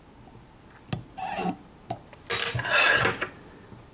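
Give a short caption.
Handling noise at a fly-tying bench: a few light clicks of small tools being picked up and set down, and two brief rubbing, rasping scrapes.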